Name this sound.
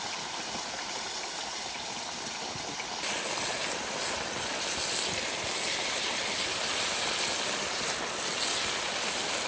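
stream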